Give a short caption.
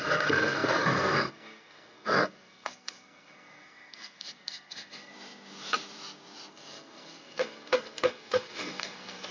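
Steel chisel chipping at the face of a stone hand mill's millstone, dressing its grinding grooves.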